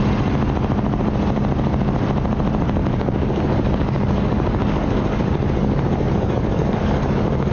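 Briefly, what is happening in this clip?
Helicopter in flight, its rotor and engine running steadily with a low drone under a rushing noise, heard close up from a camera mounted on the helicopter's underside.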